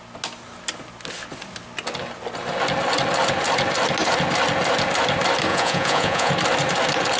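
Juki sewing machine starting up after a couple of clicks and running steadily, stitching a row through silpoly tarp fabric and grosgrain webbing. A few sharp clicks come near the end as it stops.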